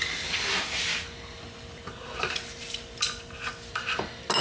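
A metal tool scrapes and clicks against a threaded steel wheel-bearing retainer as it is unscrewed from an aluminium motorcycle wheel hub. A few light metallic clicks follow, then a louder ringing metal clink near the end.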